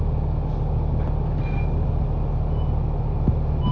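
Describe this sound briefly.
Diesel engine of an SMRT MAN A95 double-decker bus heard from inside the cabin.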